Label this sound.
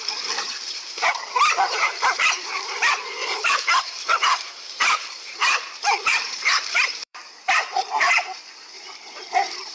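dog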